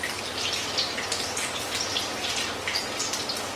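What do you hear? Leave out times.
Fritters frying in a pan of hot shallow oil: a steady sizzle with dense crackling and spattering.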